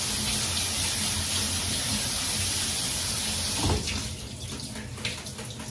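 Kitchen tap running steadily into the sink over lettuce being washed in cold water, shut off with a knock about four seconds in; a few light clicks of handling follow.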